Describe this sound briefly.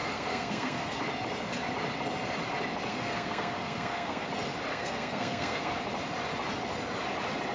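Freight train of container wagons rolling past at speed, the wheels clattering over the rail joints in a steady run of clicks.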